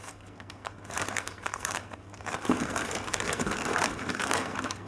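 Paper packing rustling and crinkling as a wrapped orchid is pulled out of a box of shredded-paper filler, in two spells with a short lull about two seconds in.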